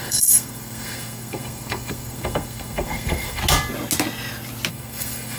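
Metal tools and fittings clinking and tapping while a refrigerant piercing valve and hose fittings are handled on a refrigerator's copper line. There is a bright ringing clink about half a second in, a scatter of small taps, and the loudest sharp clink just past midway, all over a steady low hum.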